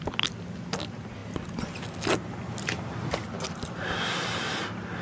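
A man hawking up phlegm to spit: a run of small wet mouth and throat clicks, then a drawn-out raspy hiss about four seconds in that lasts nearly a second.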